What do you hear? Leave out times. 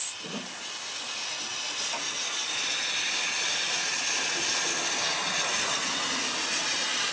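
Steam hissing steadily from the open cylinder drain cocks of a Stuart 5A steam engine and a Southworth steam pump as their cylinders preheat.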